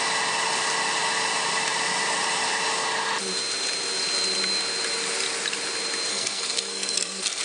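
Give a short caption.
Insignia bagless upright vacuum cleaner running while sucking up sand. Its motor gives a steady whine over the rushing hiss of air and grit.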